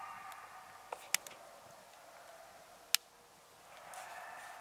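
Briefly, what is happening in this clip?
Campfire crackling, with sharp pops scattered throughout.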